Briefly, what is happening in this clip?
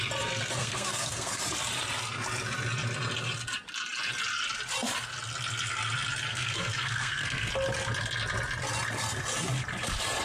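Wet sapphire wash gravel being scraped and scooped across a round metal sieve screen with a flat steel scraper. Water splashes and drains throughout, and a low steady hum runs underneath.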